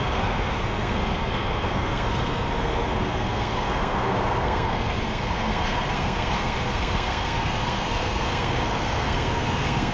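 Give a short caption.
Steady road traffic noise heard while riding a bike through busy streets, with a constant low rumble and no sudden events.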